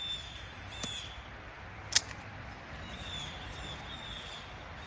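Hand pruners snipping through a peach branch once, a sharp snap about one and a half seconds in, after a fainter click about half a second in. Birds chirp in the background.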